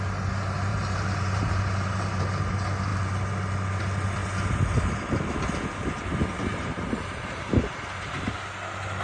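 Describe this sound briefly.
John Deere tractor engine running steadily under load while pulling a rotary cutter through brush.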